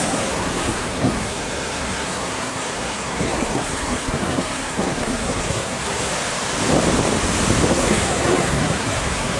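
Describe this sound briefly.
Sea surf breaking and washing over rocks, with wind buffeting the microphone.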